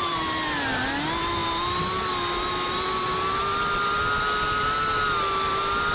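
GEPRC Cinelog 35 FPV drone's brushless motors and propellers whining in flight. The pitch dips about half a second in, holds fairly steady, then rises near the end as the throttle eases and comes back up.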